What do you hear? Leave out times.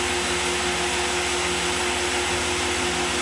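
Tormach PCNC 1100 CNC mill spindle running steadily as an end mill cuts sheet stock under flood coolant.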